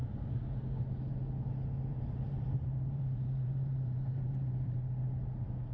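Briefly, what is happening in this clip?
Car cruising at freeway speed, heard from inside the cabin: a steady low engine drone with road and tyre rumble.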